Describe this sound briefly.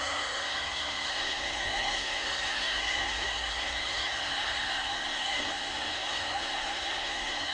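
Steady whine of a 1/14-scale RC hydraulic wheel loader's motors and hydraulic pump, its pitch dipping and rising as the machine works.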